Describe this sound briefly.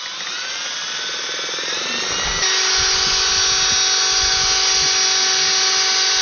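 Electric drill boring a hole, its whine climbing in pitch in steps as the trigger is squeezed.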